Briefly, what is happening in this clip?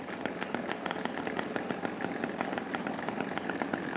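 Several electric fans, an orange box fan among them, running together: a steady whirring with a fast, even rattle of ticks running through it.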